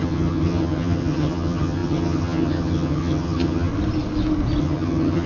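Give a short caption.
Rushing wind noise on the microphone while riding a bicycle, with a steady low hum throughout.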